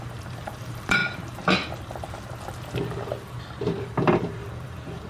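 Ceramic bowl and spatula knocking against a non-stick pot as chopped banana is scraped into simmering coconut milk: two sharp clinks about a second in, then softer scraping and sloshing as the mixture is stirred.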